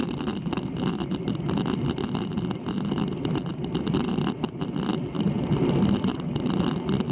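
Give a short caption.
Steady wind rumble on the microphone of a handlebar-mounted action camera as a road bike climbs at about 16–20 km/h, with no breaks.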